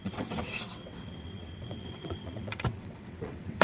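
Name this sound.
plastic connector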